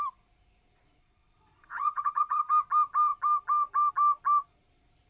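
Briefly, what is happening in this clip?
Zebra dove (perkutut) singing.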